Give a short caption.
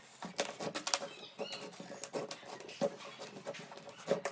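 Soft butter-type slime being kneaded, stretched and pressed by hand, giving irregular small sticky clicks, pops and squelches as air pockets burst.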